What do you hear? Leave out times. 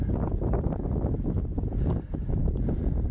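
Wind buffeting the microphone of a camera on a moving bicycle: a steady, low rumble.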